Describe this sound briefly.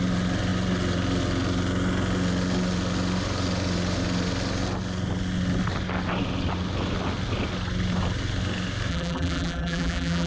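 Toro Super Recycler lawn mower's 190cc Briggs & Stratton flathead engine running steadily at mowing speed while cutting tall grass.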